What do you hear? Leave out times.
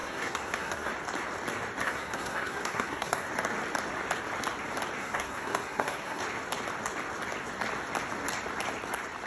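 Audience applauding: dense, steady clapping that starts all at once and keeps up throughout.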